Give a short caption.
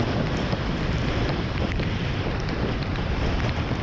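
Steady rush of wind buffeting a hood-mounted action camera on a moving car, mixed with tyres hissing over a wet, rain-covered road.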